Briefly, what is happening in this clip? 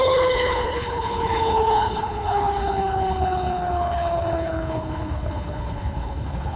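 Siren of a fire department heavy rescue truck.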